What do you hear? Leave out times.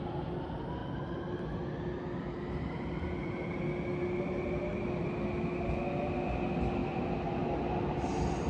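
521 series electric train pulling in along the platform: its motor whine slides in pitch over the rumble of wheels on rail.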